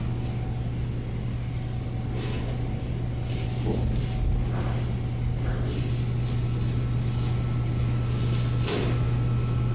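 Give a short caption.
A steady low hum with faint scraping and a few short clicks.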